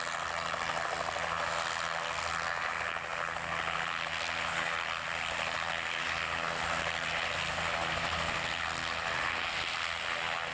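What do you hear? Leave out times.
A group of light helicopters, Robinson R22 and R44s with piston engines and a turbine Bell 505, flying low in formation. The rotor beat and engine drone are steady and continuous.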